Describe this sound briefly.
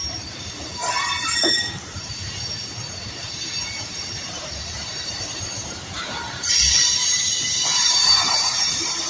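Freight train cars rolling past close by, wheels rumbling on the rails.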